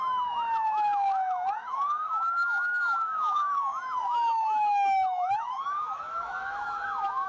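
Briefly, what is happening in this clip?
Loud fire apparatus sirens.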